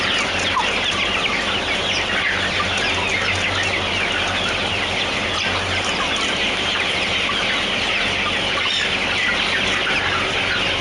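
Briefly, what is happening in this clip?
A large flock of young white Novogen parent-stock hens clucking and chattering together: many overlapping short calls at a steady level.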